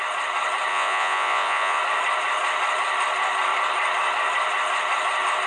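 Model train running past: its four-axle Umbauwagen coaches rolling over the track with a steady running noise. A brief low thump just after the start.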